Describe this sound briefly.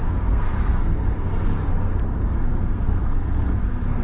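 Steady road and engine noise heard inside a moving car: a continuous low rumble of tyres and drivetrain.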